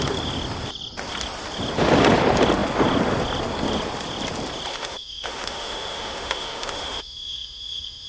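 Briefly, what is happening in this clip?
Thunderstorm.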